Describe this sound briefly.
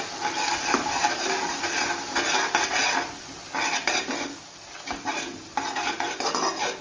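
A metal spatula stirring and scraping a thick tomato and chilli-powder masala frying in oil in a metal kadai, the masala sizzling.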